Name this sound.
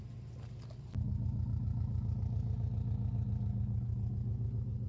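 car engine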